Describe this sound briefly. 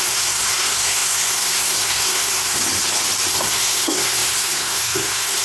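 Onion, tomato and ginger-garlic masala sizzling in hot oil in a non-stick frying pan, with fresh curry leaves and coriander just added.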